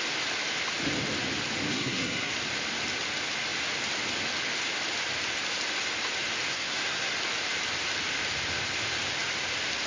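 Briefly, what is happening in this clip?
Heavy rain falling steadily on an asphalt road and roadside trees.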